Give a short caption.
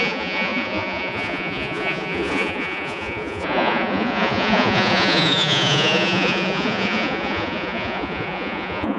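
Fairchild Republic A-10 Thunderbolt II's twin TF34 turbofan engines whining as it flies past, the whine falling in pitch with each pass, several times over with abrupt changes between passes.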